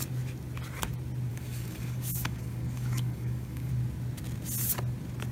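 Oracle cards being slid off a hand-held deck one at a time onto a pile, giving a few short, soft card swishes, over a steady low hum.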